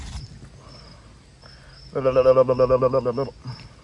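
Catfish skin being torn off a fillet by hand, a rough ripping in the first half-second. About two seconds in comes a drawn-out, pulsing vocal sound from a man, lasting about a second and a half.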